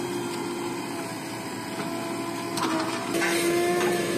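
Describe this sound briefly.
JCB backhoe loader's diesel engine running steadily, its pitch dipping briefly a few times under load as the backhoe digs, with occasional short knocks from the bucket working soil and stones.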